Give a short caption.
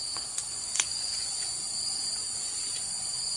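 Steady, unbroken high-pitched insect chorus holding one even pitch.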